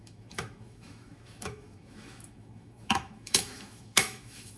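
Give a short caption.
Spoon knocking and scraping in a pan while stirring a thick condensed-milk sweet mixture: irregular sharp clicks and knocks, a few much louder, over a low steady hum.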